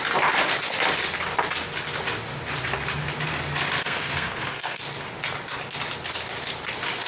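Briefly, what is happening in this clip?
Several Skittles candy packets being torn and crinkled open, with the hard-shelled candies clicking as they spill onto desks and paper.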